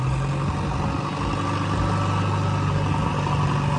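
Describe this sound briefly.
JCB 3DX backhoe loader's diesel engine running and revving up several times as the machine works.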